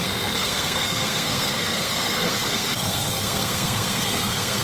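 Horizontal band sawmill cutting through a large log: a loud, steady sawing noise with a high whine that fades about three seconds in.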